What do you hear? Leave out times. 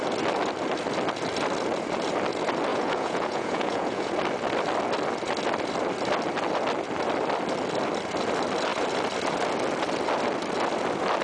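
Steady rush of wind over a motorcycle-mounted camera at road speed.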